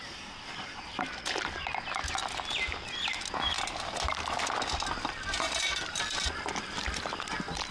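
Lumps of food being scraped by hand off steel plates into a large steel pot of boiling water. The sound is irregular clinks and taps of hand and plate against steel, mixed with splashes.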